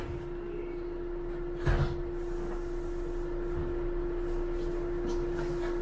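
New York City subway car standing with a steady electrical hum and low rumble, the low note of a two-tone chime ending right at the start. A single knock comes about one and a half seconds in.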